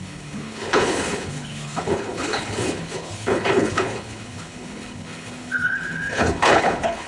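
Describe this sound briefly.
Wooden stringers being threaded through the slots of plywood boat frames: irregular knocks, clatters and wood rubbing on wood as the frames are handled and loaded onto the stringers.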